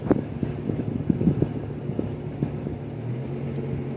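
A vehicle engine running at low, steady revs, its note shifting slightly about three seconds in, with scattered light clicks and knocks over it.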